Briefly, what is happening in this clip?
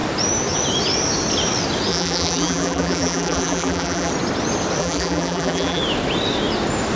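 Outdoor ambience.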